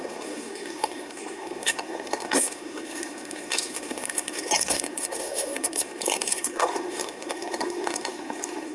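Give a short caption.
BSA Fury twin-cylinder barrel being worked down over the pistons onto the crankcase by hand. Scattered light metal clicks and knocks come first.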